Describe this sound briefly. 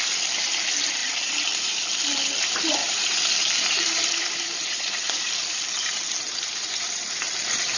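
Chicken wings deep-frying in a pot of hot oil: a steady, dense crackling sizzle.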